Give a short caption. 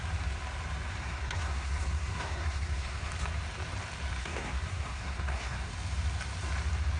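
Egg noodles and vegetables sizzling in a frying pan as they are tossed with wooden chopsticks, with a steady low hum underneath. Now and then the chopsticks click against the pan.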